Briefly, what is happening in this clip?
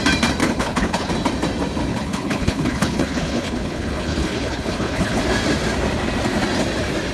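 Freight train of tank cars and hoppers rolling past, its wheels clicking and clacking steadily on the rails.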